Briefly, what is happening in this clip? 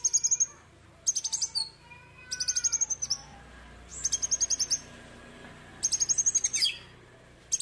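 White-rumped shama (murai batu, Pasaman type) singing loudly.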